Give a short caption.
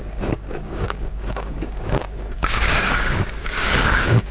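Biting into and chewing a block of packed, coloured shaved ice.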